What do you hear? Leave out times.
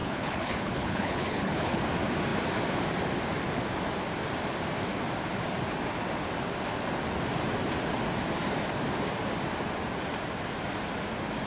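Wind over choppy river water: a steady rushing noise of small breaking waves and gusts of wind.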